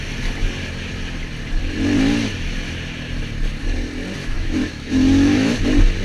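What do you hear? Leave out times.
Dirt bike engine running under way, its pitch rising and falling repeatedly as the throttle is opened and closed.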